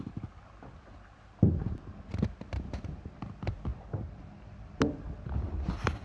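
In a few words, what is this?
knocks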